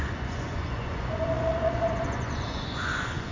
Soundscapes > Urban
An "Ambient Field Recording" very early in the morning. France in Alsace in Saint-Hippolyte. The recording was made on the balcony of the hotel room. Natural sounds and the life of the place can be heard. Occasionally, cars, motorcycles, or trucks can be heard delivering something or passing by. Overall, however, it is a quiet recording. At times, a light wind can be heard. Rode Wireless Go II Stereo Recording, two Omni Wireless Go set 50cm apart on the balcony.
ambience, morning, field-recording, general-noise, nature, ambiance, hum, city, town, alsace, soundscape, atmosphere, birds, urban, car, bird, balcony, rural, france, hotel, background-sound, ambient